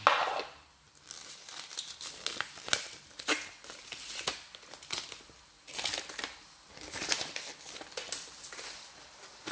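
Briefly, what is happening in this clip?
Paper and plastic packaging crinkling and tearing by hand in irregular bursts as a toy capsule ball is unwrapped: labels peeled off a plastic ball and a paper leaflet unfolded.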